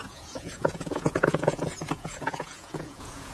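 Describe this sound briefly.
Water sloshing and splashing in a plastic bucket as a wooden stick stirs baking soda into it to dissolve it, with scattered sharp knocks and clicks.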